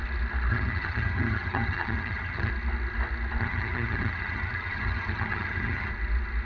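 Tractor pulling a trailed field sprayer across a field, heard from the sprayer's boom: a steady low engine drone under a heavy rumble, with occasional light rattles and clicks from the boom.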